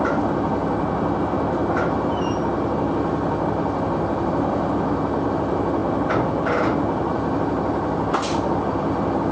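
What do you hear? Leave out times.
Diesel engine of a KiHa 100 railcar idling with a steady hum as the train stands at a station platform, broken by a few short sharp clicks and knocks.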